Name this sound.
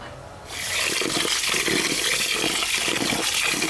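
water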